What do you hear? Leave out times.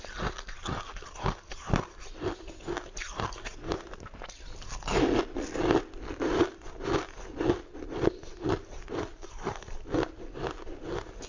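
Refrozen ice chunks being bitten and chewed, a steady run of crisp crunches with no pause.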